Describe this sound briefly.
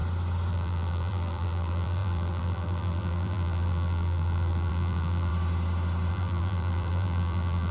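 Crawler bulldozer's diesel engine running with a steady low drone as it pushes soil with its blade.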